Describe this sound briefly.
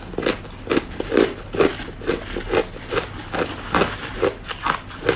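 Crushed ice being bitten and chewed close to the microphone.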